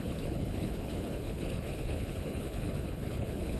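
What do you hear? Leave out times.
Wind buffeting the microphone of a camera on a mountain bike riding fast downhill, mixed with low rumble from the tyres on a dirt trail.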